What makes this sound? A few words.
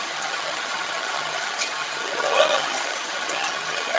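buzzer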